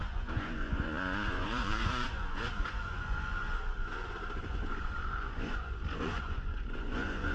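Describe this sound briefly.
Yamaha YZ250 two-stroke dirt bike engine being ridden hard, revving up and down over and over as the throttle is worked, with occasional knocks.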